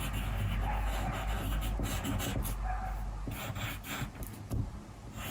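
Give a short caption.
Pencil drawing on paper: a run of short, scratchy strokes.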